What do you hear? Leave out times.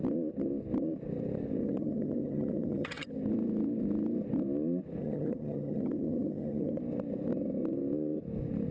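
Big-bore Yamaha YZ125 two-stroke dirt bike engine heard from the bike itself while riding a trail.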